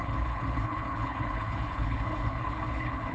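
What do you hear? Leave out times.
Straight-piped 2002 Dodge Ram Cummins 5.9 L inline-six turbodiesel exhaust, heard from just beside the 4-inch straight pipe's tip as the truck cruises, a steady low rumble.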